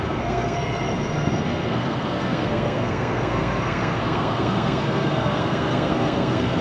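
Steady rumble of vehicle traffic, a continuous noise with no distinct events.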